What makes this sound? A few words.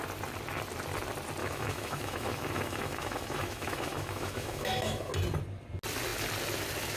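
blender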